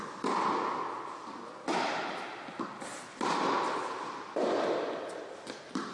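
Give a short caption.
Tennis balls struck by rackets back and forth in a rally, with the ball bouncing on the hard court between hits.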